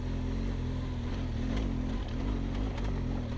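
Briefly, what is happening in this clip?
BMW R1200GS boxer-twin engine running at low, steady revs as the motorcycle climbs a rocky trail, with wind noise and the odd tick of gravel under the tyres.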